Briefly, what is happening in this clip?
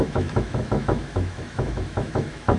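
Rag dabbed again and again against the wooden cupboard's wet painted surface.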